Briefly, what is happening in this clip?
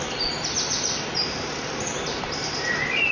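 Wild songbirds singing in woodland, faint.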